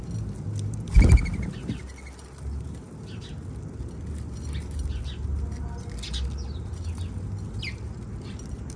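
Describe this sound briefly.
Backyard birds at a seed feeder: wings flapping, with scattered short high chirps and ticks over a steady low rumble.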